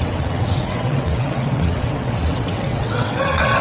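A steady low hum, with one drawn-out animal call held on a fairly even pitch near the end.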